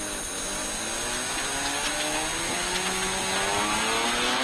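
Mazda RX2 rally car's rotary engine heard faintly from inside the cabin, pulling hard under acceleration with its pitch rising steadily. A louder rushing noise comes in near the end.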